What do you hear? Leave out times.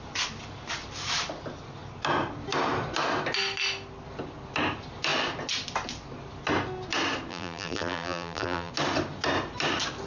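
Wooden mallet striking a chisel into a hardwood block: repeated sharp knocks in quick clusters, over a steady low hum.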